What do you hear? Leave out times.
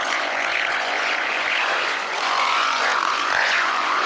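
Enduro motorcycle engines running and revving as bikes race along the course.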